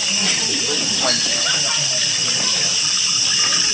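Steady high-pitched hiss of rainforest ambience, with faint voices of people talking nearby.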